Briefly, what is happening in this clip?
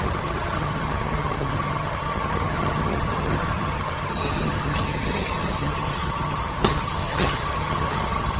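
Heuliez GX 327 city bus idling at a stop: a steady low engine rumble with a constant thin whine.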